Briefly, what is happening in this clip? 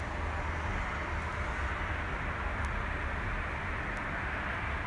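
Steady outdoor background noise: a constant low rumble with an even hiss above it, with no distinct events.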